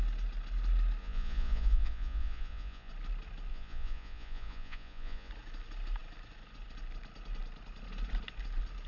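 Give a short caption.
Enduro dirt bike engine running at low revs while riding slowly over rough ground, with a low wind rumble on the helmet camera's microphone. A few sharp knocks come as the bike goes over bumps.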